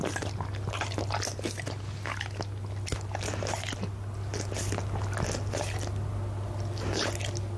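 A goldendoodle's mouth sounds close to the microphone: wet clicks, licking and chewing after a drink of water, dense at first and sparser later, with a louder smack about seven seconds in.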